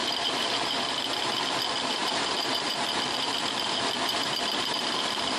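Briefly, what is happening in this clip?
Logan metal lathe running as a milling machine, its spindle turning an end mill that cuts a metal block fed on the cross slide.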